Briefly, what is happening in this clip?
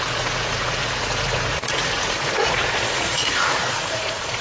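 Potatoes and chicken frying in oil in a kadai, stirred with a metal spatula.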